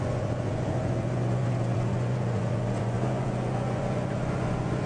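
Truck engine running steadily while driving, a constant low drone heard from inside the cab.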